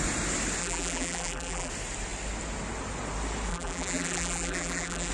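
Steady wash of sea surf on a beach, with some wind on the microphone.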